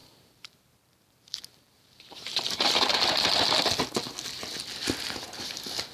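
Padded paper mailer handled with a few light rustles and clicks, then torn open almost two and a half seconds in: loud tearing and crinkling of the envelope that settles into quieter rustling.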